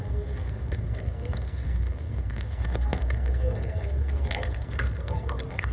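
A dog chewing and biting roasted corn kernels off the cob: a run of faint, irregular crunching clicks.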